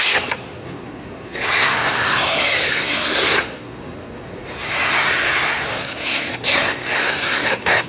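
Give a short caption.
Freshly sharpened and stropped knife edge shaving hair off an arm, the sign of a razor-sharp edge. It makes short crisp scraping strokes.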